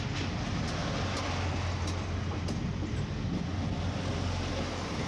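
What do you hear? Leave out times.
Passenger train passing at close range.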